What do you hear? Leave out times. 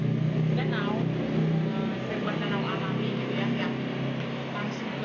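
A woman speaking, with a vehicle engine running steadily underneath her voice.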